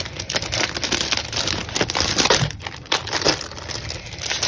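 Clear plastic packaging sleeve and the paper sheets inside it crinkling as they are handled, in irregular crackles with a few sharper ones about halfway through.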